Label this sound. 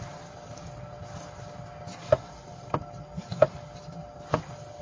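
kitchen utensils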